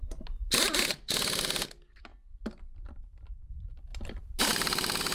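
Pneumatic impact wrench running the lug nuts down on a golf cart's rear wheel: three short bursts of rapid hammering, with sharp clicks of the socket and nuts between them.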